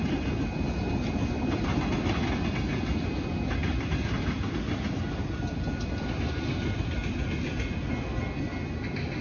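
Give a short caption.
Freight train of covered hoppers, center-beam flatcars and autoracks rolling past: a steady rumble with the wheels clacking over the rail joints.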